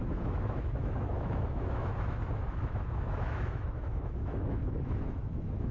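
Heavy wind buffeting on the microphone of a mountain bike ridden fast down an enduro trail, over the steady rumble of its tyres on the rough ground.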